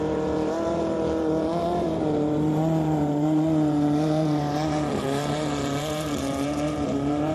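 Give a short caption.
Thai longtail racing boat engines running at high revs, their engine note wavering up and down as they race along the water.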